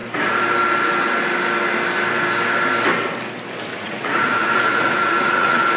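Electric drive motor of a foundry pouring ladle running with a steady whine as the ladle tilts to pour molten metal into sand moulds. It starts abruptly, stops for about a second around three seconds in, then starts again.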